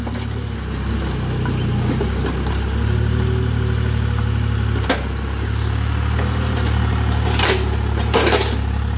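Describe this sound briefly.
Hitachi EX30 mini excavator's engine running steadily, its note rising and falling with the load as it digs. Several sharp metallic clanks from the bucket and arm working through dirt and rocks.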